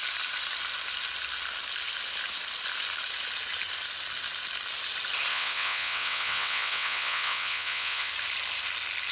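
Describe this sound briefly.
Butterfish pieces dredged in flour frying in a pot of hot oil.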